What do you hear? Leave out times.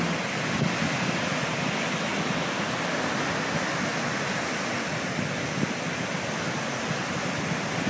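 Surf breaking and washing up a sandy beach: a steady rushing.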